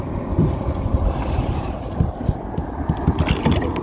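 Wind rumbling on the microphone over water lapping against a kayak hull, with a few light knocks; about three and a half seconds in, a short splash as a snook is lowered into the water for release.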